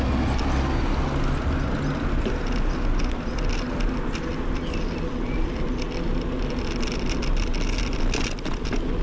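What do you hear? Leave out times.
Steady street and road rumble heard from a moving bicycle.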